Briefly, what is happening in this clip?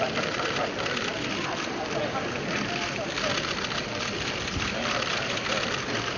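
Indistinct chatter of many people talking at once, with a steady stream of faint clicks from press camera shutters.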